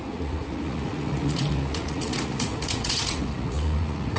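Cooked crab shell cracking and crackling as it is pulled apart by hand: a cluster of sharp clicks through the middle and a single click near the end.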